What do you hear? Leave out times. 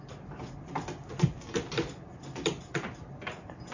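Bengal cat batting at a string toy on a carpeted cat tree: a dozen or so light, irregular taps and scuffs of paws and claws against the tree and the swinging toy.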